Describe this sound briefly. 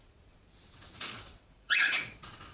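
Cockatiel pecking and crunching pieces of rusk in a steel food bowl: about half a dozen short, sharp crunches and taps.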